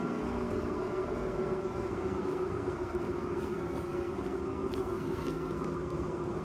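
RB-55-2 drum wood chipper running steadily: a constant mechanical hum with several held tones.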